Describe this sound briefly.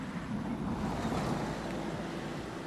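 Boeing 777F freighter's twin GE90 turbofan jet engines rumbling as the airliner rolls along the runway after landing.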